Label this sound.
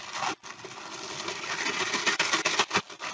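plastic bag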